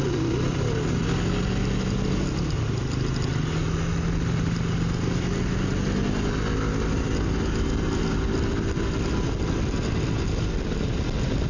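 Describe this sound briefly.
Yamaha Majesty S scooter's single-cylinder engine running under way.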